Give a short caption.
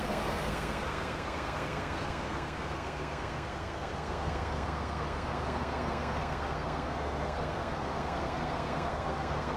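Bus engines running, with low engine tones that shift as the buses move off.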